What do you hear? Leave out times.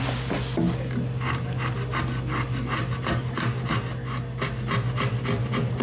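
Hand brushing and scraping loose wood chips out of a freshly routed housing in a timber beam.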